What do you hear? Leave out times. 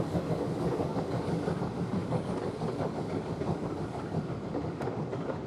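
Double-headed steam train, Caledonian Railway 0-4-4T No.419 leading a BR Standard 4 tank, approaching and passing close by with steady exhaust beats and wheels on the rails.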